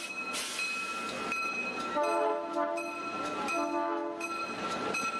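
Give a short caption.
GE C30-7A diesel-electric locomotive sounding its air horn in a series of short and long blasts as it passes hauling a passenger train.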